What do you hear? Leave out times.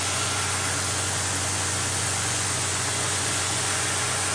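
1994 Ingersoll-Rand T3W water-well drill rig running steadily, a constant low mechanical hum under a loud hiss.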